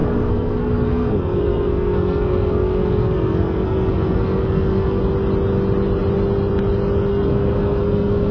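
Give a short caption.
A car engine accelerating hard up through the gears.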